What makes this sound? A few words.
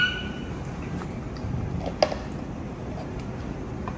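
monkey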